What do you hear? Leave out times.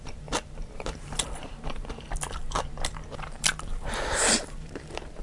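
Close-miked eating of a hot dog in a soft bun: repeated bites and chewing with frequent crunches.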